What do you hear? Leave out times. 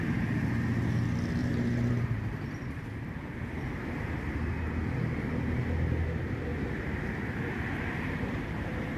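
Road traffic: cars, vans and motorcycles passing close by with a steady engine and tyre rumble.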